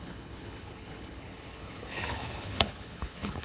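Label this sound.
window shutters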